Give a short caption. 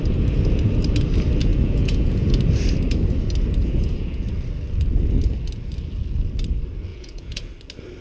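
Wind buffeting the microphone of a camera on a bicycle riding a paved trail, a heavy low rumble, with scattered light clicks and rattles from the bike and mount.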